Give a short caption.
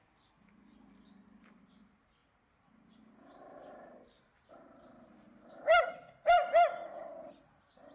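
A dog barking.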